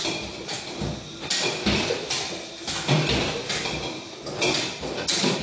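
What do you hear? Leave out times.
Electric stair-climbing hand truck working a refrigerator along concrete steps: its motor runs in spells, with repeated clunks and scraping knocks as the wheels go over the step edges, and brief pauses between spells.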